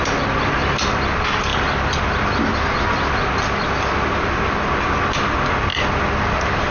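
A person eating crispy fried food: scattered short clicks and crunches, about nine in all and irregularly spaced, over a steady background hiss.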